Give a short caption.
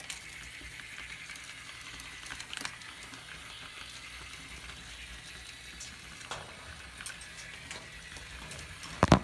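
Walking plush toy dog's small motor and gears running steadily as it walks.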